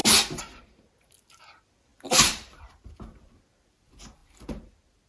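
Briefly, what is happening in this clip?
Shiba Inu sneezing repeatedly.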